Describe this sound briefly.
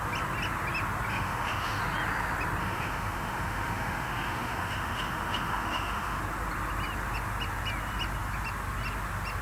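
Wading birds calling on tidal mudflats: many short, high calls given in quick runs, with pauses between runs. Under them lie a steady low hum and an even hiss.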